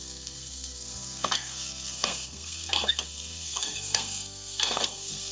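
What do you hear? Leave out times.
Sliced eggplant and yellow bell pepper sizzling in hot oil in a frying pan as they are stir-fried, with scattered clicks of the utensil against the pan.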